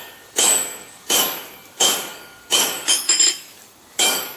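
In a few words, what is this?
hammer on anvil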